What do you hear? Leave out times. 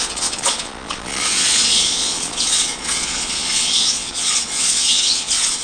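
Misono kitchen knife's steel blade being drawn across a whetstone.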